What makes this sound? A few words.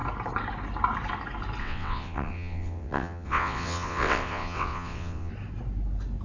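bubbles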